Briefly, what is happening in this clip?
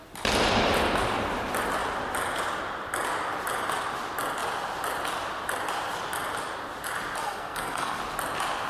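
Table tennis rally.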